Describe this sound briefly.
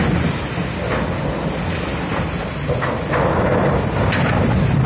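A truckload of harvested sugarcane sliding out of a raised tipping bin and tumbling down through a steel loading frame into rail cane cars.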